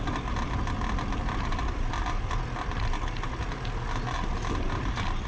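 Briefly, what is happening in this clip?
Wind rumbling on the microphone of a camera mounted on a moving bicycle, with car traffic running nearby.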